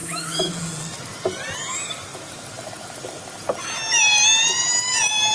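Orca calls recorded underwater by hydrophone: a few short rising whistles and scattered clicks in the first two seconds, then from about four seconds a loud, long pulsed call with many stacked harmonics that waver slightly in pitch.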